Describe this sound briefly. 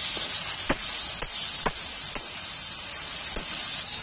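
Chopped onions dropped into hot oil in an iron wok, sizzling loudly from a sudden start, with a metal spatula scraping and clicking against the pan as they are stirred.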